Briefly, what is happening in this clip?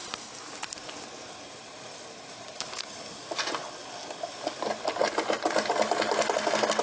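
Jensen #50 toy steam engine.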